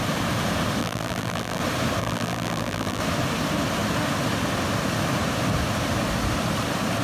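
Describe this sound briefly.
Small waterfall cascading over rock ledges into a pool: a steady rush of falling water.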